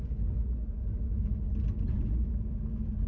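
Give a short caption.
Highway coach bus driving, heard from inside its cabin: a steady low engine and road rumble with a constant hum.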